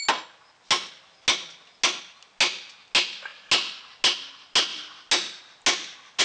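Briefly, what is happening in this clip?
A 16-ounce claw hammer driving an 8-inch steel log spike into a wooden beam through a pilot hole.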